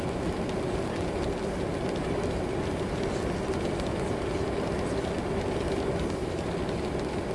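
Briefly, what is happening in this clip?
Steady, low background rumble of an ambience track, unchanging and with no distinct events.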